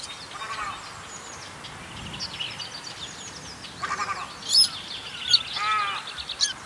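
White-browed crake calling: several short, harsh, nasal calls spaced a second or two apart, with thin high chirps in between.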